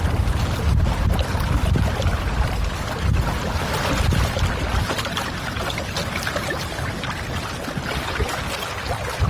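Hands digging and scooping wet mud and seaweed, giving a steady watery, squelching hiss with a few low thumps in the first half.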